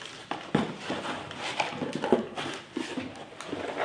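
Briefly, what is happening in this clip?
Cardboard boxes being opened and handled by hand: flaps rustling and scraping, with irregular soft knocks.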